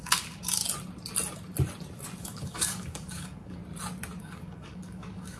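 Doritos tortilla chips being chewed: a run of irregular crisp crunches, with one louder thump about two seconds in, over a low steady hum.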